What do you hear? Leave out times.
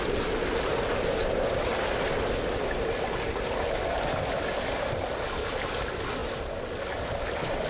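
Steady rush and wash of sea water along the hull of a wooden sailing pirogue under way.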